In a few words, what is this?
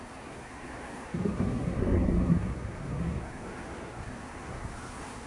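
thunder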